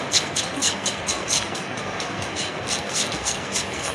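A run of soft, quick clicks, about four a second for the first couple of seconds, then a few more near the end.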